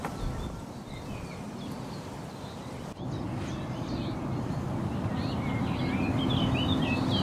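Small birds chirping and twittering over steady outdoor background noise. The calls are sparse at first, then grow busier and louder from about a third of the way in.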